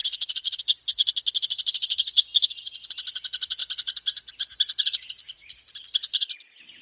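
Palm squirrel giving a rapid, high-pitched chirping call, many chirps a second, which stops near the end.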